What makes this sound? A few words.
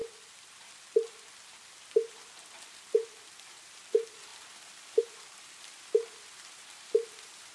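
wooden fish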